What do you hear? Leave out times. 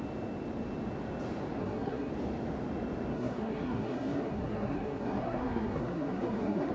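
Pullman Standard R46 subway train approaching through the tunnel and rolling into an underground station.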